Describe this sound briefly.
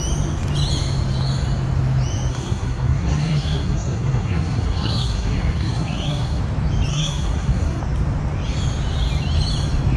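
Many birds chirping and calling in quick, short notes, over a steady low hum of outdoor background noise.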